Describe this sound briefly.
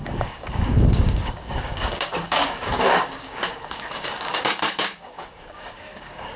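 Airsoft guns firing: scattered sharp pops.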